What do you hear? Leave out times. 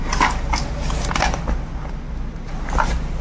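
Sealed audio cassettes being handled: irregular plastic clicks and rustles of the cases and their wrapping.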